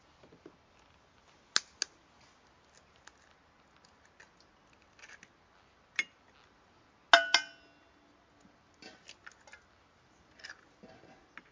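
Hen's eggs knocked against the rim of an enamel bowl to crack them, giving sharp clicks. The hardest knock, about halfway through, sets the enamel bowl ringing for about a second. Smaller clicks follow as the shells are handled.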